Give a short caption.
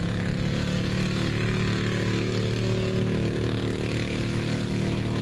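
Ford pickup truck's engine held at steady revs as the truck pushes through a mud bog pit.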